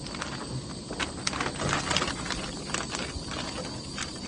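Clear plastic zip-top bag crinkling and rustling as it is handled and pulled open, with many small irregular crackly ticks.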